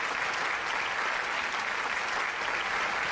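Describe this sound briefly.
Audience applauding steadily, a dense even clapping from a large crowd.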